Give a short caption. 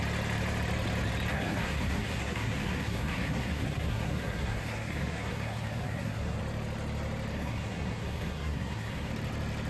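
Mitsubishi four-cylinder engine of an old Japanese air-blast orchard sprayer starting.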